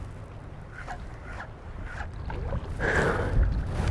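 Shallow water sloshing around a wading angler's legs, with wind rumbling on the microphone. A louder rush of noise comes about three seconds in.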